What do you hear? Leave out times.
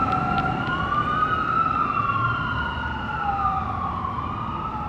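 Wailing siren of a 2016 Spartan Metro Star fire engine responding code 3, slowly rising and falling in pitch and growing fainter as the truck drives away.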